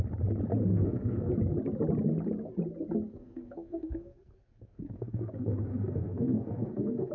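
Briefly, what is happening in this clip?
Scuba diver breathing through a regulator.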